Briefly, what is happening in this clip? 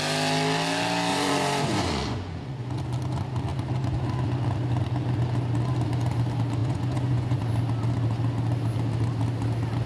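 Pulling tractor's engine running hard as it drags a weight-transfer sled, its pitch wavering up and down under the load.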